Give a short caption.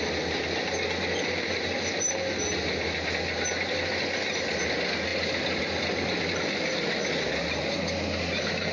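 Crawler bulldozer working: a steady diesel engine with the high squeal and clatter of its steel tracks.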